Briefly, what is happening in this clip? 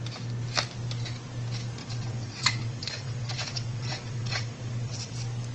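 Wooden pepper mill grinding peppercorns: a run of irregular small crunching clicks as the top is twisted, over a steady low hum.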